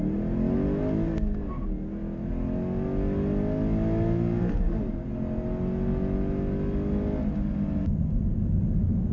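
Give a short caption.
Toyota GT86's 2.0-litre Subaru FA20 flat-four boxer engine accelerating hard, heard from inside the cabin.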